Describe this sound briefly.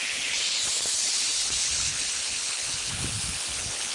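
Waterfall rushing: a steady hiss of falling water.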